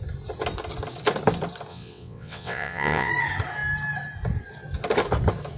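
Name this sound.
knife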